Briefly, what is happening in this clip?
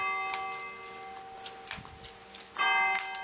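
A church tower bell tolling.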